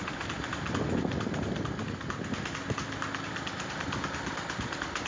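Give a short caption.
Motor vehicle engine running steadily at low road speed, together with the irregular hoofbeats of a horse cantering on asphalt close behind it.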